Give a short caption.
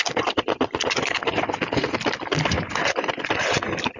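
Close-up chewing and mouth sounds of someone eating a mouthful of rice and fried pork.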